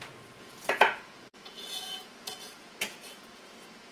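Kitchen utensils and dishes knocking and clinking: a couple of sharp knocks about a second in, then lighter ringing clinks and a tap near three seconds.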